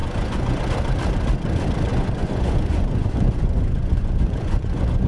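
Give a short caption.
Vintage tractor engines running steadily under load while pulling mounted ploughs through the soil.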